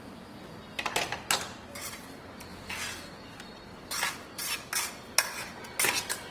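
A metal spoon scraping and clinking against a stainless steel mixer-grinder jar while scooping out thick ground chutney, in a run of short, irregular clinks and scrapes.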